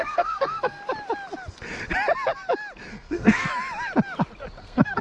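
A man's excited whooping and laughing: quick runs of high, rising-and-falling yells with short breaks between them.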